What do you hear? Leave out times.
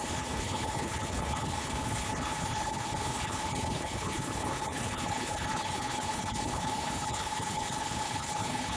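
Mi-35M attack helicopter's turboshaft engines and rotor running steadily in flight, heard from on board: a constant rush of noise with a steady high whine.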